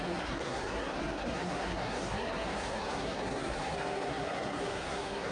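Steady background din of a busy indoor shopping mall: a continuous rumble and murmur with indistinct voices, unbroken by any distinct event.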